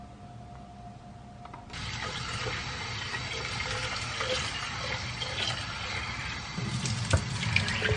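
About one and a half seconds in, a kitchen tap starts running into a stainless steel sink as a new electric pour-over kettle is rinsed out before first use. Near the end the water sloshes out of the kettle and splashes into the sink with a few knocks, then stops suddenly.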